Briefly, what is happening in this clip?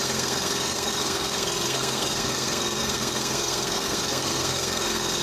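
Dental equipment motor running with a steady, unchanging hum made of several fixed tones.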